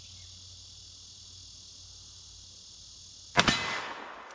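A single shot from a Smith & Wesson Model 500 revolver chambered in .500 S&W Magnum, firing a 500-grain lead load. It comes about three and a half seconds in, and the report dies away over about a second. Insects buzz steadily underneath.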